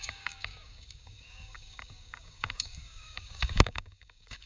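Zipline trolley setting off along the steel cable as a rider launches from the platform, a faint falling whir, among scattered clicks and knocks of clips and handling. Loud knocks come about three and a half seconds in.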